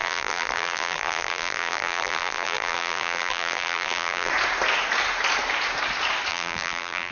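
Audience applauding, a dense patter of many hands clapping that gradually fades away near the end.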